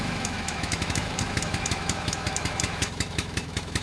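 An engine idling steadily, with an even ticking several times a second.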